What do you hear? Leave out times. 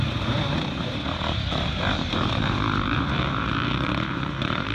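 Several off-road dirt bike engines revving up and down in turn as the racers accelerate past one after another.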